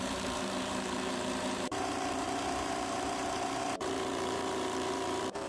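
Corded electric jigsaw running steadily, its blade sawing through a wooden tabletop, with three brief dips in the sound.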